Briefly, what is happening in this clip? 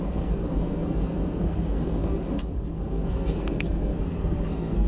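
Airbus A320 cabin noise while taxiing: the engines and cabin ventilation make a steady low hum with a held drone. There are a few faint clicks.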